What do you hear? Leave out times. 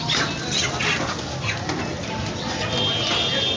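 Live chickens in a wire cage clucking in short, scattered calls over background voices.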